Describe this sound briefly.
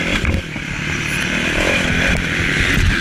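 Motocross bike engine heard from onboard, revving up and down again and again as the rider accelerates and shifts, with other bikes close by. Wind buffeting and sharp knocks from the track break in throughout.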